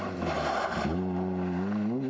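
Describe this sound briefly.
Rally car engines at full throttle as cars pass one after another, among them a Ford Fiesta: revs climbing and dropping sharply again and again through gear changes.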